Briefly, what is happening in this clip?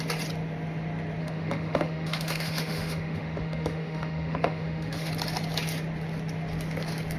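Scattered light taps and clicks of food and utensils being handled at a kitchen counter while a dessert is layered into a container, over a steady low hum.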